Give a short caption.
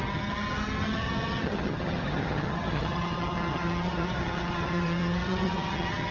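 IAME KA100 100cc two-stroke kart engine at race pace.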